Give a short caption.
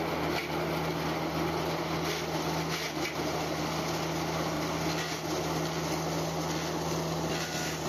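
Electric belt-driven hammer mill grinder running steadily, a constant low hum under a rough grinding noise as it shreds dry crop stalks fed into its hopper, with scattered crackles from the stalks breaking up.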